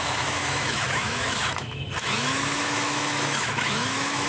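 Cordless impact wrench running free with no load: its motor spins up, holds speed and winds down over several trigger pulls, with a short break about two seconds in. It has no speed control, so each pull goes straight to full speed.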